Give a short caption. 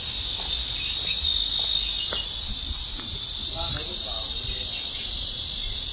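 A dense, steady, high-pitched chorus of cicadas buzzing without a break.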